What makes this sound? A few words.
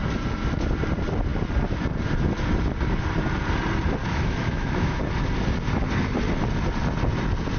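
wind noise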